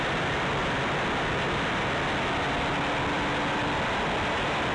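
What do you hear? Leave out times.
Loud, steady wind rush on a moving motorcycle's onboard camera microphone, with the bike's engine faintly audible underneath, its pitch slowly rising and falling with the throttle.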